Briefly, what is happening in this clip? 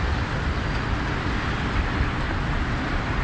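Steady street traffic: cars and buses passing on the road below.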